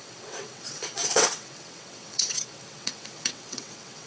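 Hand-handling sounds from a fountain pen being picked up off a notebook page: a brief paper rustle, then one sharp click and a few lighter clicks.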